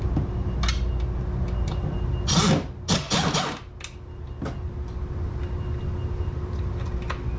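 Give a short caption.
Hand tools clicking and clinking over a steady low workshop hum.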